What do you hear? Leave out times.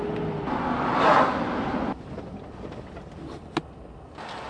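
Road and engine rumble heard from inside a moving vehicle's cabin, steady and low.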